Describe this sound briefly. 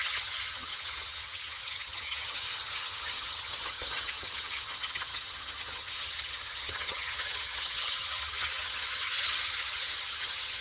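Mackerel fillets frying in oil in a stainless-steel pan.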